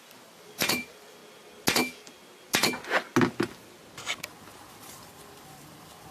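Staple gun firing staples, four sharp shots about a second apart, followed by a few lighter clicks.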